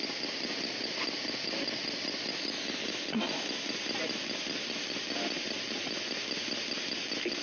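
P-SB7 spirit box sweeping the AM band: radio static chopped into short, even pulses several times a second as it steps from station to station, over a thin high tone, with one brief louder blip about three and a half seconds in.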